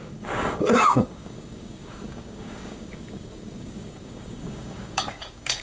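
A man coughs once, loudly, about half a second in. Near the end come a few sharp clicks and knocks as a propane torch is picked up and moved.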